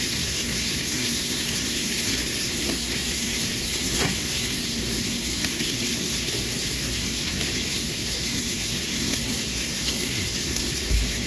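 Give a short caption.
Panfish fillets and green beans sizzling in butter and oil in a cast iron skillet: a steady frying hiss over a low hum.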